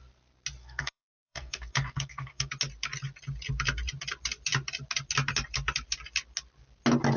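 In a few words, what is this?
electro-etching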